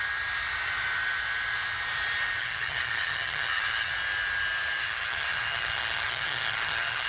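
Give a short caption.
Boeing E-3A Sentry's Pratt & Whitney TF33 turbofan engines running on the ground: a steady loud rush with a high turbine whine.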